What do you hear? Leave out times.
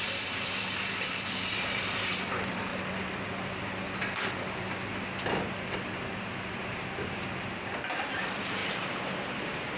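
Pigeon breast sizzling in a frying pan, with repeated clinks and scrapes of a metal spoon against the pans.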